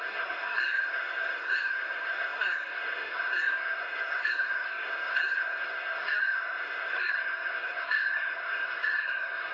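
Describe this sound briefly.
MTH DCS sound system of an HO-scale Bi-Polar electric locomotive playing through its small onboard speaker.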